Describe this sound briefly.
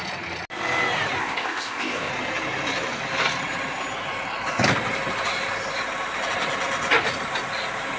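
Iveco side-loader garbage truck running, its engine note rising and falling as the hydraulic arm grabs, lifts and empties wheelie bins, with several sharp clunks of the bins knocking against the arm and hopper.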